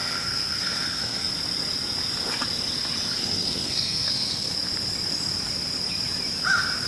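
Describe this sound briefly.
Steady high-pitched drone of insects.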